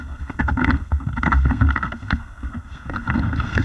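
Low rumble of wind on the camera microphone, with irregular scuffs and knocks as the camera is moved and footsteps crunch on the gravel roadside.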